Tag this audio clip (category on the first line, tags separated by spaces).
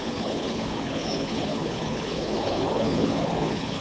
Soundscapes > Nature
data-to-sound soundscape modified-soundscape artistic-intervention sound-installation Dendrophone field-recording weather-data phenological-recording nature natural-soundscape raspberry-pi alice-holt-forest